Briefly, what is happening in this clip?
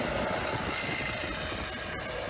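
Air-ambulance helicopter running on the ground with its rotors turning, a steady low hum.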